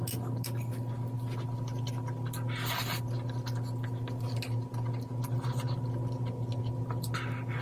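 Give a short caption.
Eating spicy instant ramen.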